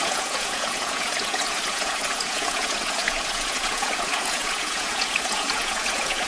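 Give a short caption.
Aquarium water trickling and splashing steadily into the tank, with a few faint ticks of droplets.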